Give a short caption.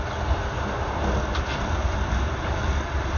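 Diesel railcar running along the line, heard from inside the cab: a steady low engine rumble with the noise of the wheels on the rails.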